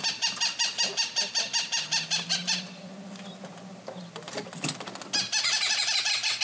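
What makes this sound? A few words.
hawk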